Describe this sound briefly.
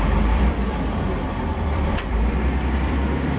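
Bulldozer's diesel engine running steadily under load as its rear ripper tears through soil, heard from inside the cab.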